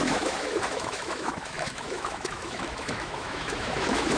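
River water splashing and sloshing as an African elephant wades through it among hippos, with one louder burst of sound right at the start.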